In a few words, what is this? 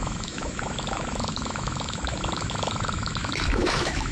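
fishing reel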